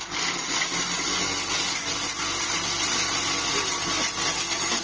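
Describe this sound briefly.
Electric feed crusher (drobilka) with its motor running at a steady hum.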